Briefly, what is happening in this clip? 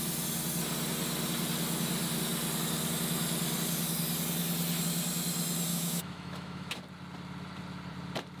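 Wood-Mizer LT15 portable band sawmill running steadily as its blade cuts through a log.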